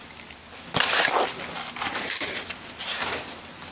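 A sharp knock about a second in, then irregular scraping and rustling as a cardboard template is handled and pressed against a plastic mud flap.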